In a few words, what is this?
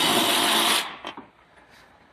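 impact driver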